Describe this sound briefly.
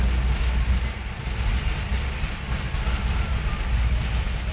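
Inside a car driving through heavy rain on a wet highway: a steady low road and engine rumble under a continuous hiss of rain and tyre spray.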